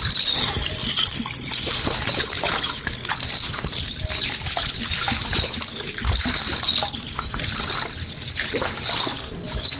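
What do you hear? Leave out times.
Close-miked ASMR trigger sounds: a dense, continuous stream of small crisp clicks and crackles.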